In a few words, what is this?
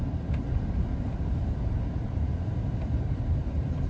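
car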